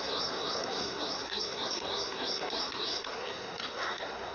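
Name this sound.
bird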